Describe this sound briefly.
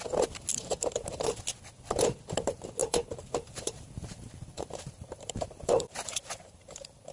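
Sheet-metal vent grate rattling, clicking and scraping as it is handled and fitted over the vent opening, held with plastic cable ties.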